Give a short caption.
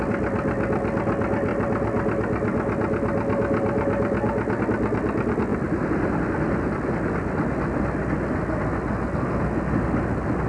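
Tractor engine running steadily with rapid, even firing pulses.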